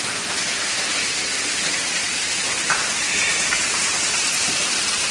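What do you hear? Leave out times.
Mine-tailings wastewater running down a small open channel.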